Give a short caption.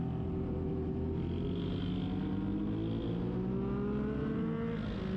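Sport motorcycle engine under way, its note climbing under throttle and falling again several times as the rider accelerates and eases off.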